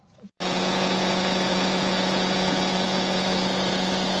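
Small electric blender running at a steady speed, grinding a wet spice paste of garlic, shallots, ginger and galangal, with a constant motor hum under the grinding noise. It starts suddenly about half a second in.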